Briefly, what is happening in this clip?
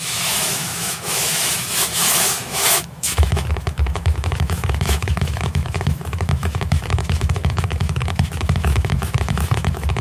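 Fingertips and nails tapping rapidly on a close-miked cloth-covered hardcover book.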